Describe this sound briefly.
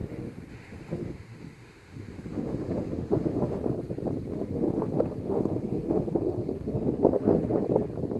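Wind buffeting the microphone: a low rumble that swells and eases in gusts.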